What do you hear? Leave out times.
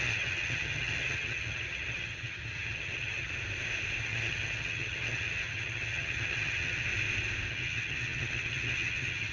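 Honda CBR125 single-cylinder motorcycle engine and wind rush heard while riding along, a steady noisy drone.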